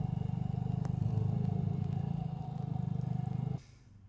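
Motor scooter engine running steadily as it is ridden, with a fast even pulse, cutting off suddenly near the end.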